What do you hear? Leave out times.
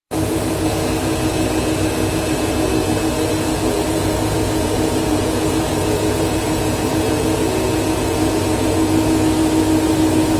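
Laser cutter running as it cuts a sheet.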